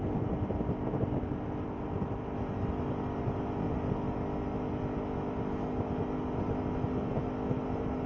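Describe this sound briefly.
Ducati Paul Smart 1000 LE's air-cooled L-twin engine running at a steady high road speed, heard from on board with wind and road rush. Its pitch holds steady.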